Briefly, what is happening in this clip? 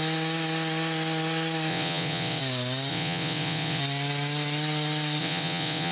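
Stihl two-stroke chainsaw running at high throttle while its chain cuts into a tree stump. The engine note sags briefly a few times as the chain bogs down in the wood.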